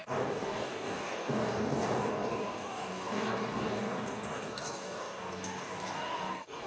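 Live basketball game sound in a sports hall: a steady din of crowd voices and shouting, with the ball bouncing on the court.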